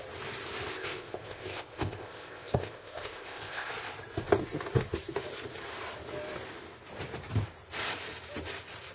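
Cardboard and foam packing peanuts rustling and scraping as a boxed soldering station is pulled out of its shipping carton and set down, with scattered light knocks and clicks of box handling.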